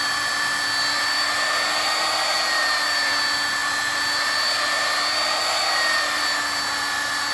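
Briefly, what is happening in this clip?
Black & Decker angle grinder with a buffing pad running against an acrylic aquarium panel, polishing it.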